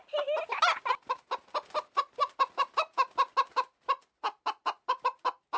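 Domestic hen clucking in a fast, even run of short calls, about five a second, stopping a little before the end.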